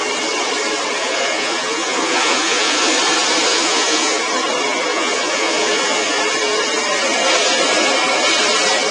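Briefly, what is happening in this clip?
Handheld hair dryer running steadily as hair is blow-dried straight over a brush; its rushing air grows louder in a few stretches.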